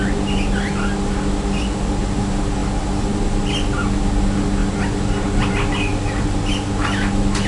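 Lineolated parakeets giving a series of short, high chirps and whistled notes, some gliding up or down, scattered irregularly, over a steady low electrical hum.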